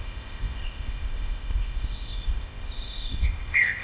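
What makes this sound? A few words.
songbird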